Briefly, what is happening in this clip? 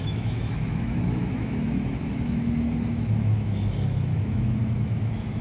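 Steady traffic on a busy city road: motorcycles, cars and trucks passing with a continuous engine hum and tyre noise, and a few short high chirps now and then.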